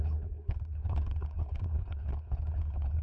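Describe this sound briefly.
Heavy, steady wind rumble on the microphone of a handlebar-mounted camera while a mountain bike rolls along a dirt singletrack, with the tyres' crunch on the dirt and many short clicks and rattles from the bike over bumps.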